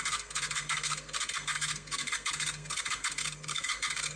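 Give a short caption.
CO2 laser engraving a glass bottle on a rotary attachment.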